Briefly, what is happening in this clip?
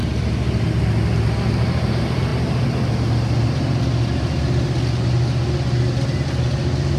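Metra diesel-hauled bi-level commuter train moving along the platform.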